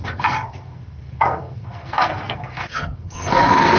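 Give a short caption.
Cordless drill driving a screw to fasten a rain gutter.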